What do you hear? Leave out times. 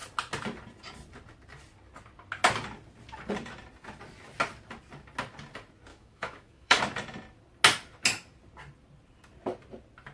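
Sharp, irregular plastic clicks and knocks from working the casing of an Electrolux PA26G water purifier as its front grille is worked free of its side latches.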